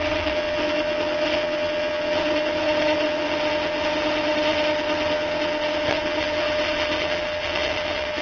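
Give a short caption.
A 12-volt cordless drill motor spinning a homemade model snowplow's vacuum-cleaner impeller: a steady high whine over a rushing hiss as the impeller churns through snow.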